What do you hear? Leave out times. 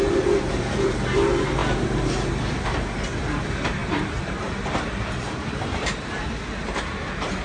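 Vintage riveted steel passenger coaches rolling slowly past close by, with a low rumble and scattered clicks from the wheels on the rails.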